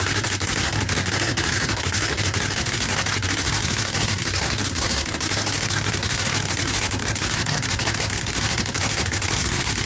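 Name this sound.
car engine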